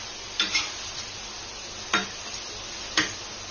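Pakoras frying in hot oil in a kadhai, with a steady sizzle. A metal spoon clinks against the pan four times as they are turned.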